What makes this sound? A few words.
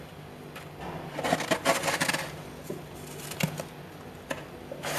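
frost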